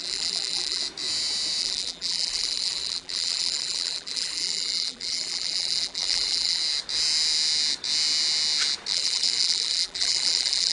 Karya Beach Camp, night time, cicada sounds
Unnamed Road, Menteşe/Muğla, Turkey, 31 July, ~23:00